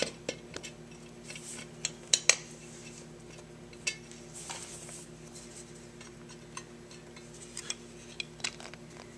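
Metal carburetor parts from an International 460 tractor clicking and clinking against each other and a stainless steel bench as the top section is worked onto the carburetor body by hand. A few sharper clicks come about two seconds in, over a faint steady hum.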